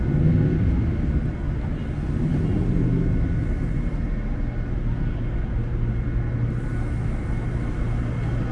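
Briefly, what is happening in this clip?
Road traffic passing on a city street: a steady rumble of tyres and engines.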